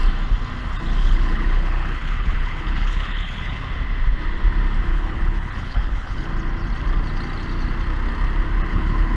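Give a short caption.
Go-kart running at speed, its motor note drifting up and down with a heavy low rumble.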